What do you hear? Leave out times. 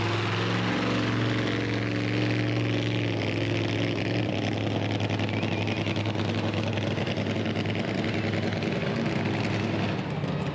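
Identity Theft monster truck's engine running loud as the truck drives close by, the pitch rising and falling as it passes and revs.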